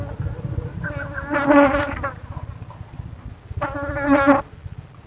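A flying insect buzzing close past the microphone twice, about half a second in and again around three and a half seconds in, its pitch wavering as it moves. A faint low rumble runs underneath.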